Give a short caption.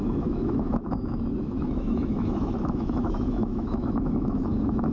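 Steady rushing wind and road noise on the microphone of a camera riding on a moving bicycle.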